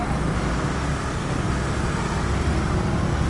Qingshui St., Tamsui Dist., New Taipei City - Walking through the traditional market
Walking through the traditional market, The traffic sounds
Binaural recordings
Sony PCM D50 + Soundman OKM II
Tamsui District, New Taipei City, Taiwan, April 2012